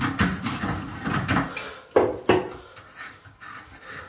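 Pliers clicking and scraping on a bathroom sink drain's bottom retaining nut as it is worked loose, a run of short metal-on-metal clicks with two sharper knocks about two seconds in.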